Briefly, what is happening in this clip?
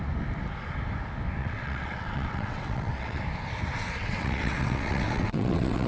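Strong wind buffeting the microphone: a loud, steady rumbling rush that is heaviest at the low end, with traffic on the highway mixed in.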